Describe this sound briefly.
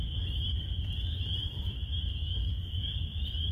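Steady, high-pitched chorus of calling animals, with a low steady rumble beneath.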